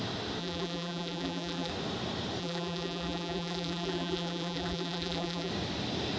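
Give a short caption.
Airliner jet engines running steadily: a constant rushing noise with a thin high whine above it.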